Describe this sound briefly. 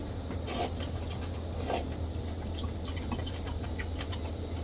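A person eating rice and sour soup.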